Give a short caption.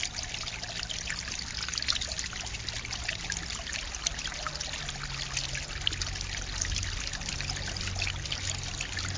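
Forest stream babbling and trickling steadily, a constant watery hiss full of small splashes and gurgles.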